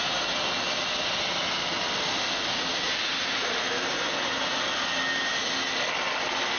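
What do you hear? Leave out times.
Steady, loud machinery noise from a construction site, such as running fans, blowers or engines.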